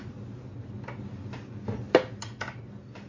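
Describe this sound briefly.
Steel hand spanner clicking and clinking irregularly against the nuts of a motorcycle's front fork clamps as they are tightened, over a low steady hum.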